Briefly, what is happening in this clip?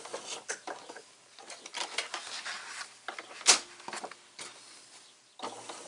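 Pfaff sewing machine stitching through paper and card, running with a rapid, even stitch rhythm.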